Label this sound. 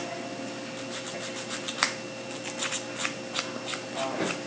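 nail buffer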